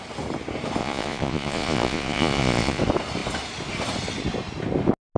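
Freight train passing close at speed, its wagons' wheels clattering on the rails. The sound cuts off suddenly about five seconds in.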